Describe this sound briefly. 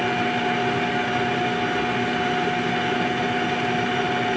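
Electric stand mixer running steadily, its balloon whisk beating egg whites with sugar and cornflour in a stainless steel bowl: a steady motor whine with several held tones. The whites are foaming but have not yet reached stiff peaks.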